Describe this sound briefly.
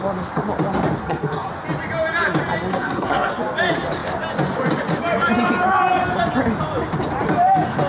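People talking near the microphone, with a few sharp clicks.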